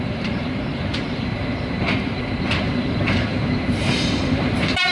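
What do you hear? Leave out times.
LTE class 480 electric locomotive no. 480 024-5.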